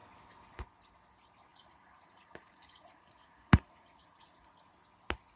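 A handful of short, sharp taps and clicks from fingers handling a phone, coming at uneven intervals, with the loudest a little before three and a half seconds in. Between them there is near silence.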